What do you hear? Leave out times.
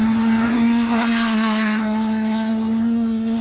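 Subaru Impreza rally car's flat-four engine running hard at high revs on a gravel stage.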